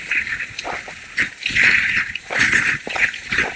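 Skis scraping and carving on groomed snow during turns: a hissing scrape that swells into about four irregular loud bursts, the loudest about two seconds in.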